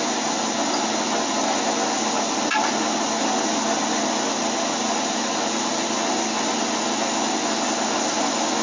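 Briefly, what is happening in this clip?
Milling machine running steadily.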